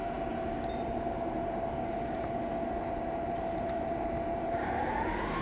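Hyundai-WIA L400C CNC lathe spindle running at 200 RPM in the low range of its two-speed gearbox: a steady machine hum with a thin whine. Near the end the whine rises in pitch.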